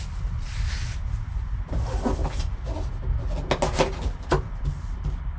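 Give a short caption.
Cardboard trading-card box being opened and handled by gloved hands: a series of short scrapes, crinkles and taps as the flaps are opened and the contents pulled out, over a steady low hum.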